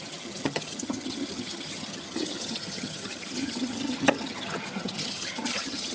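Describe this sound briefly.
Water running from a kitchen tap into a sink while a pan is washed, with a few sharp clinks of dishes.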